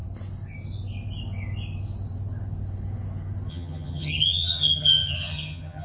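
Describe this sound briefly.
Anis cendana (orange-banded thrush), a caged songbird, singing.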